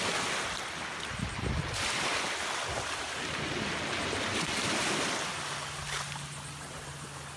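Small surf waves washing up the beach and running back over the sand, swelling twice and then easing off, with wind buffeting the microphone.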